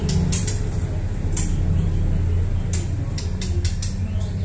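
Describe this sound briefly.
Scattered light clicks and clinks, about a dozen at uneven intervals, over a low steady hum.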